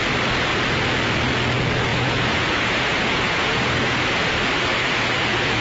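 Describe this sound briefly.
Very loud wind rushing over a tail-mounted camera on a Pitts S-2B aerobatic biplane, with the drone of its six-cylinder Lycoming engine and propeller coming and going as power and attitude change through the manoeuvres.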